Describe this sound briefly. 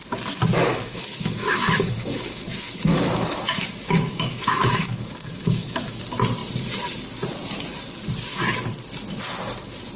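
Onions, green chillies and fresh tomato wedges sizzling in hot oil in a nonstick pot, stirred with a wooden spatula that scrapes and knocks against the pan.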